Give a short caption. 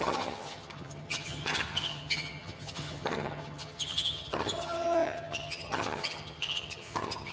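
A long tennis rally on a hard court.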